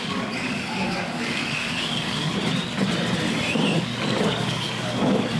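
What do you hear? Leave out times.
Electric R/C monster trucks racing: a high motor-and-gear whine that wavers up and down with the throttle, over tyre noise on the concrete floor, with a few short knocks.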